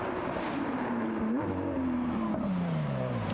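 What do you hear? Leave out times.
Lamborghini Aventador V12 engines accelerating away.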